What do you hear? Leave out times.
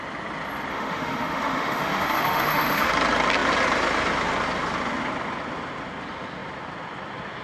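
Single-deck diesel bus driving past.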